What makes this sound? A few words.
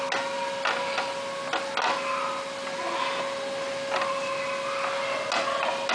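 wiping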